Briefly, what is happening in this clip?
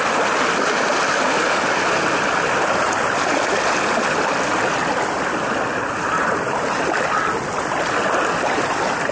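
Ocean waves.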